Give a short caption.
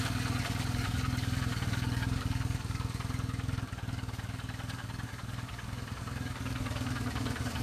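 The 1993 Subaru Sambar KS4's EN07 660 cc four-cylinder engine idling steadily.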